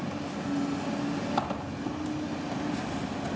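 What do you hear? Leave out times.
Pakmor rear-loader garbage truck on a Crane Carrier LET2 chassis at work. Plastic carts and lids knock and clatter against the hopper and semi-automatic tipper.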